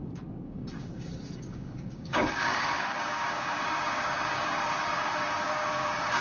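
Airliner vacuum toilet flushing: a sudden loud rushing hiss that opens with a thump, holds for about four seconds and cuts off abruptly. It plays over the steady low drone of the aircraft cabin, with a few faint clicks before it.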